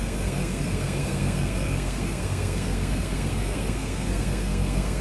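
Steady low machine hum with an even hiss over it, unchanging throughout: background machinery running.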